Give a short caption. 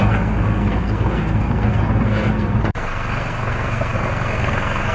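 Diesel engines of a JCB 3DX backhoe loader and a New Holland 4710 tractor running steadily during loading.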